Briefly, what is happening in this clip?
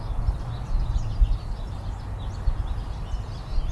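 Backyard bird ambience: many faint, short, high bird chirps keep coming over a steady low rumble.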